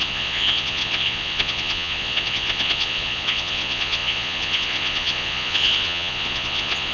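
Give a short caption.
Crickets trilling steadily in one high, even band, with short bird chirps scattered over it now and then.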